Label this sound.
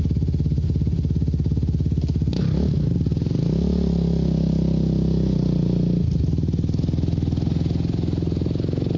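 ATV engine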